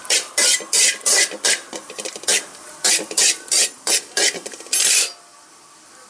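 Perforated stainless-steel slotted spoon scraping around the bottom of a metal kadai, stirring cashews frying in ghee: a run of quick rasping strokes, about two or three a second, that stop a little before five and a half seconds in.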